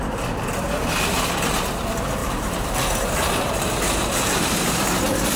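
City street ambience: a steady low traffic rumble, with noise swelling up several times as vehicles pass, loudest near the end.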